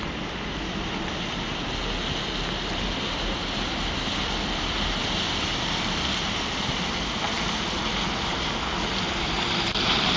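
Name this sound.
bus and tram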